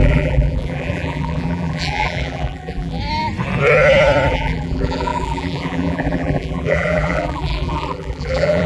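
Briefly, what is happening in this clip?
A large flock of sheep bleating, many overlapping calls at different pitches following one another throughout, over a steady low rumble.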